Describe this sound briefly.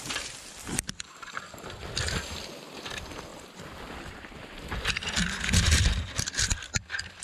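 Rustling, crackling and sharp knocks of people moving on foot through vegetation.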